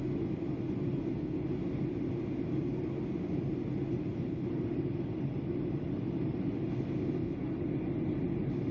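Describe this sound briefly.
Steady low rumble of cabin noise inside a Boeing 737-800 on approach to landing, from airflow over the airframe and its CFM56-7B turbofan engines, unchanging throughout.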